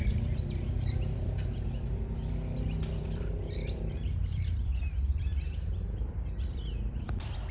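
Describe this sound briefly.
Wild birds chirping and calling over a low steady rumble.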